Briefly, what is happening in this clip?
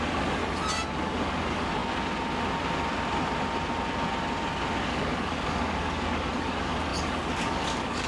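Comacchio MC 12 crawler drill rig running and drilling a self-drilling hollow bar anchor, a steady heavy machine noise with a low rumble.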